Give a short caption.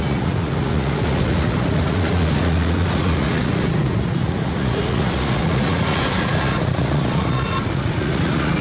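Dense city street traffic, mostly small motorbikes and scooters with a few cars, engines running as they pass through an intersection.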